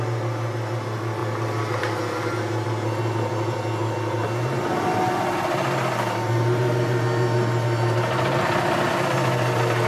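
Ford Mustang's newly swapped engine running at a steady idle as the car rolls slowly backward, growing louder in the second half as it comes closer.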